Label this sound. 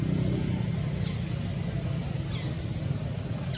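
rumble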